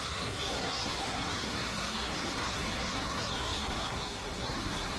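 A flock of bramblings calling: a scattered run of short, high chirps, some in quick succession, over a low steady background rumble.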